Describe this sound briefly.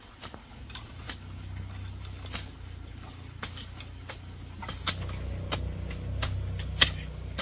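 Hand-tool work.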